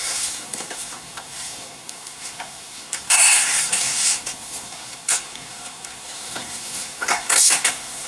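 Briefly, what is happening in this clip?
Masking tape being handled on a balsa model-airplane wing: scattered light taps and rubbing, with short ripping sounds of tape pulled off the roll.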